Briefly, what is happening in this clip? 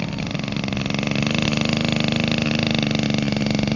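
Small engine of a radio-controlled scale model aircraft running at low throttle while the model taxis on the runway.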